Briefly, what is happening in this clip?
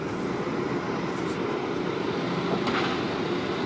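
Diesel engines of a Renault Midlum and a Scania P400 fire engine running steadily as the trucks pull slowly out of the station.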